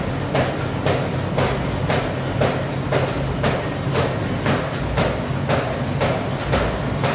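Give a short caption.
Automatic paper bag making machine running.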